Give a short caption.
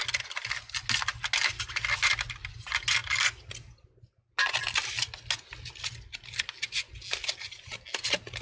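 Crackling and clicking of packaging being handled: the Intel Core i5-9500 processor's cardboard box is snipped open with small scissors and taken apart, and the CPU's plastic clamshell tray crackles as it is handled. The sound breaks off to silence abruptly a few times.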